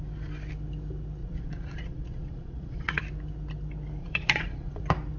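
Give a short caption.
A handheld manual can opener working a tuna can open.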